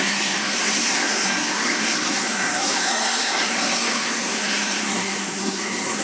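Homemade parts cleaner, an electric sander bolted to a stainless fryer basket in a bin of cleaning fluid, running steadily with a constant hum, sounding like a garbage disposal as it shakes the carburetor parts clean.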